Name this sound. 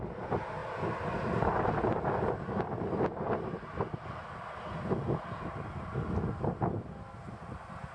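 wind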